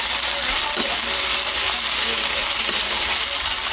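Sliced red onions sizzling in hot oil in a skillet, stirred with a fork, with a faint knock of the fork against the pan about a second in.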